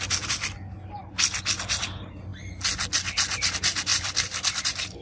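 Two mesh-covered squishy stress balls squeezed and worked in the hands, giving a fast, scratchy rubbing of about ten strokes a second. It comes in three bouts, the longest stopping about five seconds in.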